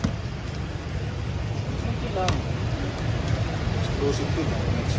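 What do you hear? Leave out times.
Outdoor basketball court ambience: a steady low rumble under faint, scattered voices of players, with a few sharp clicks and short squeaks from the court.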